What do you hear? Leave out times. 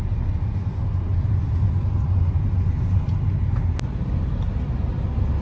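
Steady low rumble of engine and road noise inside a moving car's cabin.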